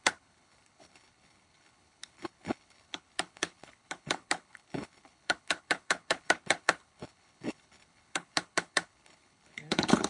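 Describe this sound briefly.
Light hammer taps on a metal punch, bending back the locking tab on a nut of a Kawasaki H1/H2 engine.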